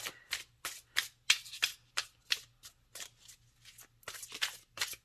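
A deck of tarot cards being shuffled by hand: a run of short, crisp card slaps, about three a second, with a brief pause partway through.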